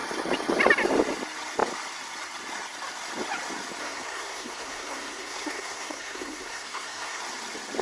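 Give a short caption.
Butane gas torch burning with a steady hiss.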